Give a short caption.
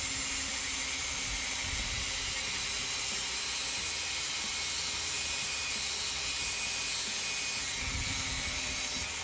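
Angle grinder running steadily with its disc on a metal gate post, a constant high whine over harsh metal grinding noise. The whine dips briefly a few times as the disc is pressed into the metal.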